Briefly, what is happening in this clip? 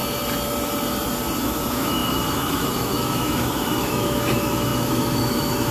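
Phillips gun drilling machine running with a steady motor and pump hum, from its drive motors and high-pressure coolant system.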